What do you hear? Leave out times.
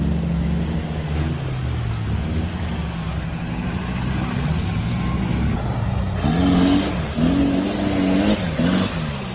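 Off-road 4x4 engine revving up and down again and again on a trail, its pitch rising and falling.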